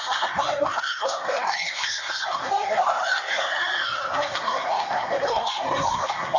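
Several high-pitched voices, children among them, laughing and shrieking together, loud and without a break, in an excited burst of laughter over a card game.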